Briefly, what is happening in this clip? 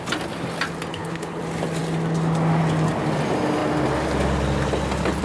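A heavy diesel engine running steadily.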